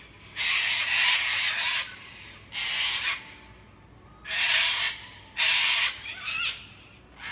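White cockatoos screeching: about six harsh, raspy screeches, the longest about a second and a half, the rest shorter and spaced a second or so apart.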